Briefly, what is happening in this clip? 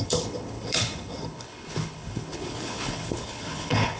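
Steel parts of a Vevor 6-inch milling vice clinking and knocking as they are handled and fitted together.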